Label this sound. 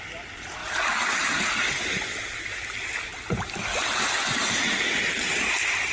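water splashing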